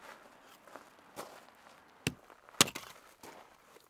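Hatchet striking and splitting firewood on a chopping block: two sharp chops about half a second apart a little past halfway through, the second the loudest, with a few lighter knocks around them.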